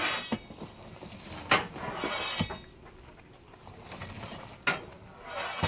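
Metal clanks and scraping on a steam locomotive's footplate as a crewman works with a long-handled metal tool. There are about five sharp knocks, with short scraping hisses between them.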